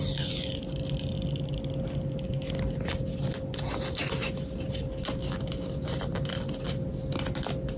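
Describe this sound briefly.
Fingers and fingernails clicking and tapping on a tempered-glass screen protector and its plastic alignment frame, with two stretches of rustling as plastic film or a sticker is peeled.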